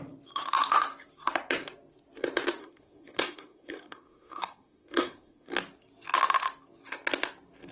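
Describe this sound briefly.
Close-miked crunchy chewing.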